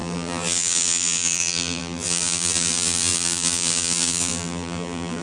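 Compressed air hissing from a Tokyo Metro 05 series train standing at the platform just before it pulls out: the air brakes releasing. A loud burst about half a second in carries a faint falling whistle. It gives way to a steadier, quieter hiss that cuts off a couple of seconds later, over a low steady hum from the train.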